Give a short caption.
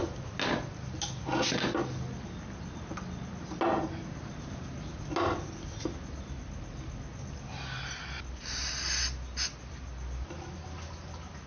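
Hand work on a small compressor pump: brush scrubbing in cleaning liquid.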